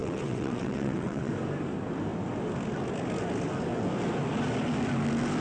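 BriSCA F1 stock car V8 engines running loud and steady while the cars move slowly, with an engine note growing stronger about four seconds in.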